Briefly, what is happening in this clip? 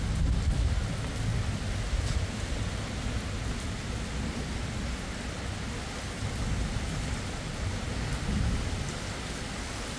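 Steady rain falling on a road and vegetation during a thunderstorm, with low rumbles of thunder swelling and fading a few times.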